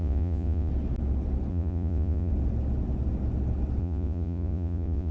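Steady low drone of a 2019 Ram 2500's Cummins 6.7-litre inline-six turbo-diesel and its road noise, heard from inside the cab while it tows a loaded gooseneck trailer.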